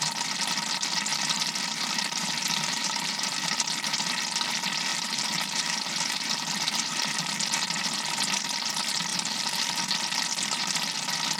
Sound effects > Animals
Freshly caught Crayfish in a cooler, and their crackling words. Mics were placed deeper in the cooler than take #1, with lid on, resulting in a more boxy sound. Des écrevisses fraîchement pêchées dans une glacière, et leur langage de cliquetis et crépitements. Microphones rapprochés, placés à l'intérieur de la glacière, avec le couvercle.